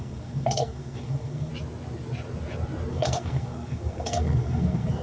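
A few faint, separate computer mouse clicks in near-silent room tone.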